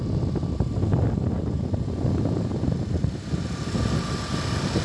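Small motorbike riding along a road: its engine runs under a loud, uneven low rumble of wind buffeting the microphone.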